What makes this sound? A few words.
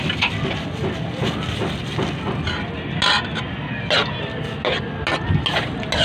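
wok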